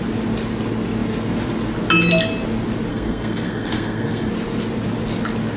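A brief chime of several clear tones sounds once, about one and a half seconds in, over a low steady hum. Faint soft ticks come from fingers handling a steamed bun.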